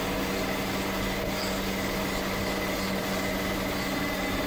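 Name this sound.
room tone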